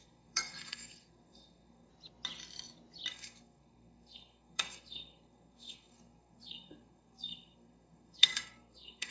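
A metal spoon clinks several times against a glass pizza plate as chopped ham is spooned onto the pizza bases, the sharpest clink near the end. Over the second half a small bird chirps over and over, a short high call about every half second. The sound cuts off abruptly just before the end.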